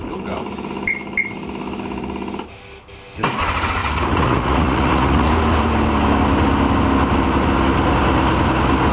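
Ski-Doo Mach Z snowmobile engine being started: a steady mechanical hum cuts out nearly three seconds in. About half a second later the engine catches with a sudden rise and runs steadily.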